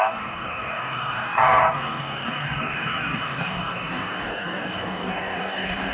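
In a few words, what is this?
model train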